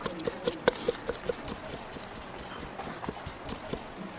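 Large kitchen knife chopping a raw fish fillet into thin slices, bones in, knocking on a wooden cutting board. Quick even knocks about four or five a second at first, then sparser after about a second and a half.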